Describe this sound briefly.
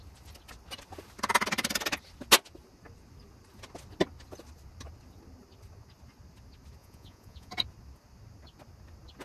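Hand tools working on a scooter's front wheel.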